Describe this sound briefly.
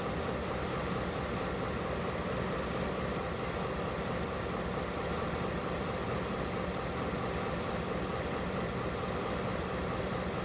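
Diesel locomotive's engine running steadily.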